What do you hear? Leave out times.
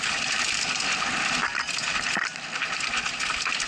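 Mountain bike rattling and clattering at speed over a rough dirt trail: a dense, constant metallic chink and clatter of parts jolting over the bumps, with a rushing noise beneath.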